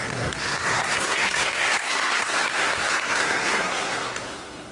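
A small audience applauding; the clapping builds, then dies away near the end.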